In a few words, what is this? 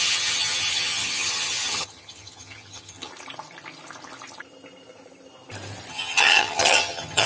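sizzling pan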